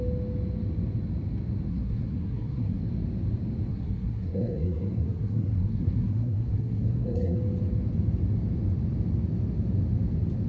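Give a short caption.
Steady roar of an aircraft in flight heard from inside the cabin: engine and airflow noise, deep and even throughout.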